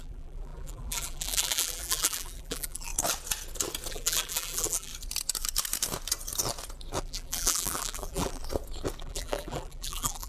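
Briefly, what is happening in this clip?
Thin shell of balloon ice being broken apart by hand and bitten.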